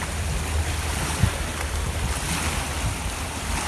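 Wind buffeting the microphone as a steady low rumble, with an even hiss behind it and a single brief thump about a second in.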